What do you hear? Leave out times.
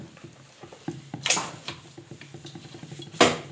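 Handling noises at a workbench: a few sharp knocks and clinks with small clicks between.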